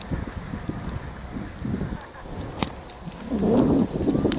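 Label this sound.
skis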